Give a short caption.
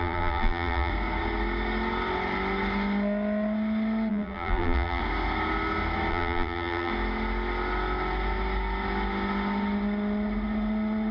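Race car engine heard from inside the cockpit under hard driving, its pitch climbing on the throttle and dropping back several times.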